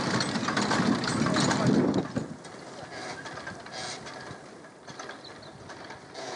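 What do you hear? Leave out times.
Replica early steam locomotive running with its passenger carriage, a dense clattering mechanical noise.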